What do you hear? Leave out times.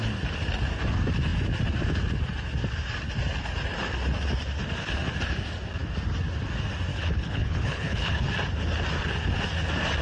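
Strong wind buffeting the microphone over the rush of water from a sailing dinghy planing through rough chop, with a low steady motor drone underneath.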